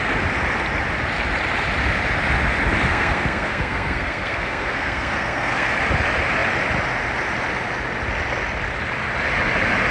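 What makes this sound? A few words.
waves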